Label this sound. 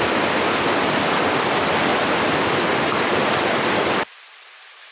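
river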